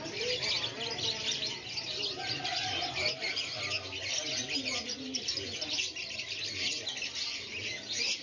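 Many caged canaries chirping and singing at once, a dense, continuous overlapping chatter of high calls, with voices murmuring beneath.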